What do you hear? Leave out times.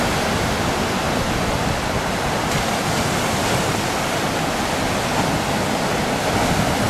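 Pacific ocean surf breaking along the shore and washing against lava rocks, with wind rumbling on the microphone.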